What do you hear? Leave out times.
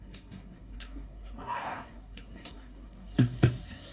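Eating by hand.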